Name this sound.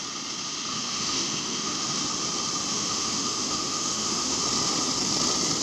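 snowboard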